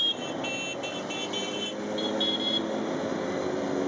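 Motorcycles in a slow procession passing close by, their engines running steadily. Short high-pitched tones sound several times in the first two seconds and once more a little later.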